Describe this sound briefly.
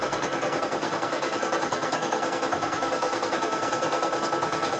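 Embroidery machine stitching steadily, a fast even chatter of needle strokes with a steady hum underneath.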